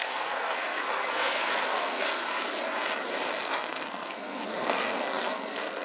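Avro Vulcan XH558 flying past in a display, its four Rolls-Royce Olympus turbojets making a steady rushing jet noise that dips slightly about three and a half seconds in.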